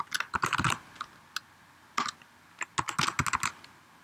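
Computer keyboard typing in short runs of keystrokes: a quick run in the first second, a single keystroke just after two seconds, and another run around three seconds in.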